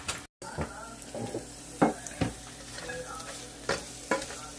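Wooden spoon stirring and scraping mustard greens as they fry in an open pan, over a steady sizzle, with several sharp knocks of the spoon against the pan.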